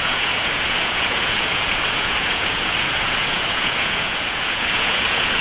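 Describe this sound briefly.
Steady, even outdoor hiss picked up by the nest camera's microphone, with no distinct calls or knocks.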